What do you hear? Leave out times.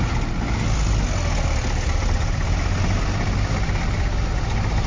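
Mahindra 585 DI tractor's four-cylinder diesel engine running under load, pulling a fully loaded trolley of soil through mud.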